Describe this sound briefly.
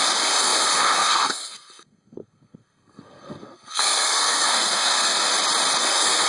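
K540 rocket motor firing on a static test stand.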